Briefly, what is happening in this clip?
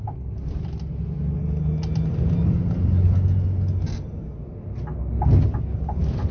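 Steady low rumble of a Scania K360iB coach on the move, engine and road noise heard from inside the cabin, with scattered clicks and knocks throughout.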